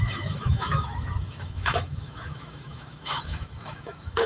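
Badminton rackets hitting a shuttlecock in a casual rally: a few sharp pops about a second apart, over a low rumble.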